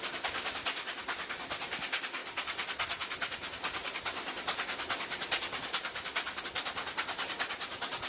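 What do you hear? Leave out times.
NSW 38 class 4-6-2 steam locomotive 3801 running at the head of its train, heard from an open carriage window: a fast, steady stream of exhaust beats over the continuous rumble and clatter of the carriage wheels on the rails.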